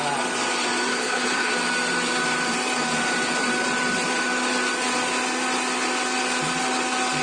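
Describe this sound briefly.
Electric countertop blender running steadily at full speed, grinding papaya leaves and aloe vera.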